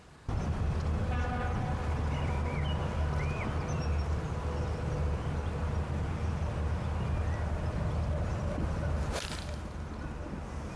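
Golf iron striking the ball: one sharp crack near the end.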